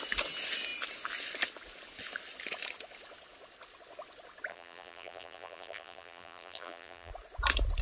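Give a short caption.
Lure casting over shallow water: faint water gurgling and splashing with scattered light clicks.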